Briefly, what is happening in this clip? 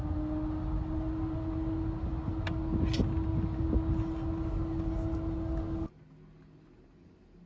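Road and engine noise heard inside a moving camper van's cabin.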